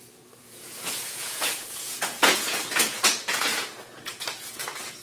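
An irregular run of short rustling and knocking noises, starting about half a second in and loudest midway, over a faint steady hum.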